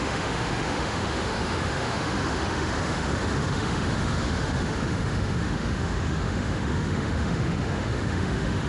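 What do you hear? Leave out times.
Steady rushing noise of heavy ocean surf breaking on the beach, with wind buffeting the microphone.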